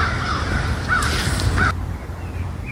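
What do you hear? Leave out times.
A bird calling.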